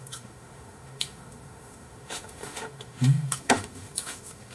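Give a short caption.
A person eating chicken and abalone porridge: chewing and mouth noises, with scattered short clicks of a wooden spoon and chopsticks against the bowl.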